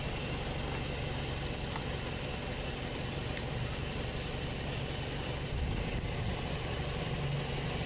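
Scion xA's four-cylinder engine idling steadily, with a few light clicks as the battery terminal nuts are loosened by hand.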